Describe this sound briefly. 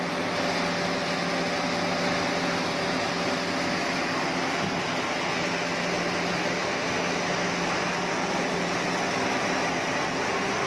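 Snack-food extrusion production line machinery running: a steady, loud mix of electric motor and blower noise with a few constant hums.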